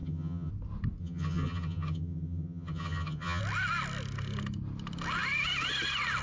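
Fishing reel working against a heavy fish on the line: a short burst of fast clicking about one and a half seconds in, then two whining buzzes that rise and fall in pitch, one near the middle and a longer, louder one near the end, as line runs through the reel. Two dull knocks just before the clicking, over a steady low hum.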